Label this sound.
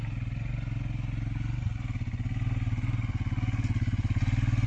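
engine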